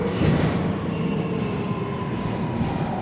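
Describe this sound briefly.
Nuremberg U-Bahn DT3 metro car running in the tunnel, heard from inside.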